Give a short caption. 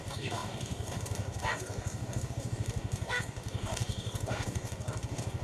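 Motorcycles running alongside at road speed, with a steady engine and road rumble.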